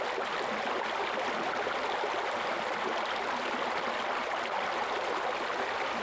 種瓜坑溪, 埔里鎮成功里 - Flow
Flow, The upper reaches of the river
Zoom H2n MS+XY